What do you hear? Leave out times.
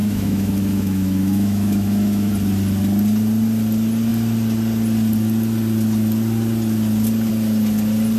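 Polaris RZR Pro R's four-cylinder engine running at low, even speed as the side-by-side crawls along a dirt trail.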